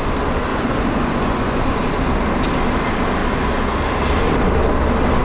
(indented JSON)
{
  "title": "Vilnius, Lithuania, standing under Liubertas bridge",
  "date": "2021-03-03 14:15:00",
  "description": "Standing under bridge, listening to cityscape.",
  "latitude": "54.69",
  "longitude": "25.26",
  "altitude": "80",
  "timezone": "Europe/Vilnius"
}